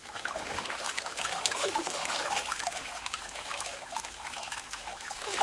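Fast shallow river current trickling and lapping close to the microphone, with many small splashes.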